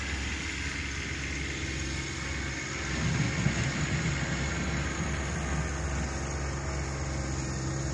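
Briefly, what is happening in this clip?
John Deere 1026R compact tractor's three-cylinder diesel engine running steadily while it works the front loader on a snow pile.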